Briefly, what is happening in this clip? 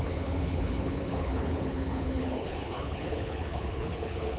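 Metro train running into an underground station and pulling along the platform.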